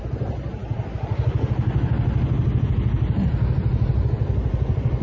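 Suzuki Raider R150's single-cylinder engine and exhaust running at low revs with a rapid, even pulsing beat, getting louder about one and a half seconds in.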